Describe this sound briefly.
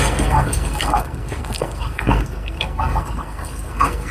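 Eating rice by hand close to the microphone: fingers squishing and mixing rice on a metal plate, with soft wet smacks of chewing. Faint, with scattered short clicks spread unevenly through it.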